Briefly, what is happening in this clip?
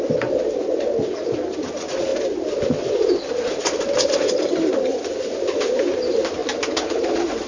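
Many domestic roller pigeons cooing at once, a dense overlapping chorus of coos, with a few short rustles.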